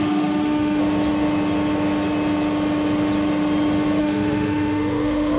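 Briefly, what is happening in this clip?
Hydraulic press brake's pump motor humming steadily, with metallic clanks and knocks as steel front sheet-support arms are slid and fitted along the machine's rail.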